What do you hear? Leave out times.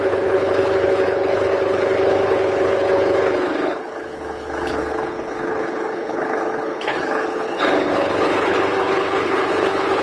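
Geared milling machine running, its gears and back gears whining steadily while a half-inch corncob roughing end mill cuts the flange of a steel channel.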